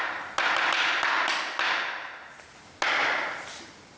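Hammer blows on a wooden chair frame: a quick run of about six strikes in the first two seconds, then two single blows, each ringing on briefly in the room.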